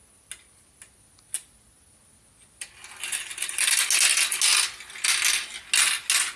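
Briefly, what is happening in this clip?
Glass marbles rolling and clattering down a plastic marble run, clicking through its tubes, funnels and chutes. A few single clicks come first.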